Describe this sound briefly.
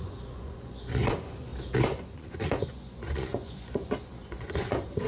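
Kitchen knife chopping a red onion on a wooden cutting board: sharp knocks of the blade on the board at irregular intervals.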